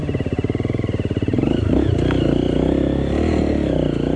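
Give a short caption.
Dirt bike engine running under load on a steep uphill trail, its revs rising and falling continuously as the throttle is worked.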